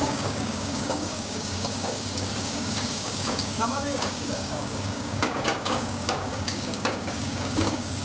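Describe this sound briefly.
Sliced vegetables and meat sizzling steadily as they are stir-fried in woks over gas burners.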